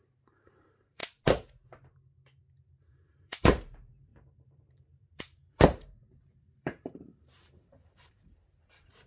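NXG PS 100 (Umarex HDR 50) .50-calibre CO2 pistol firing three rubber-coated steel balls, about two seconds apart. Each shot is a sharp pop followed a fraction of a second later by a louder knock as the ball strikes the curtain behind the chronograph, and a few fainter knocks follow near the end.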